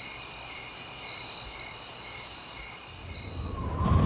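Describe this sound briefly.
Crickets chirping.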